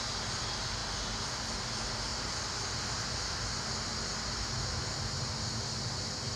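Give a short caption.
Steady low rumble and hiss with a faint hum, with no distinct events.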